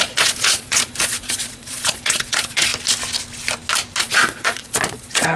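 A deck of tarot cards being shuffled by hand: a rapid, irregular run of light card flicks and taps.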